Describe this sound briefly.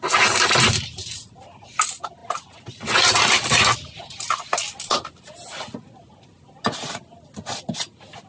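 Gold paint being laid onto a stretched canvas in long strokes.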